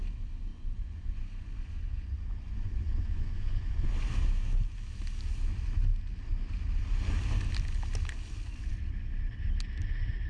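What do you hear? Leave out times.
2001 Subaru Forester's flat-four engine and tyres driving hard off-road through water, mud and sand, heard from outside the car with heavy wind buffeting as a deep, continuous rumble.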